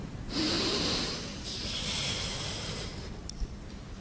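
A Quran reciter drawing a deep breath close to the microphone in two long airy pulls, taking in air before a long sung phrase of tilawah. A short click follows near the end.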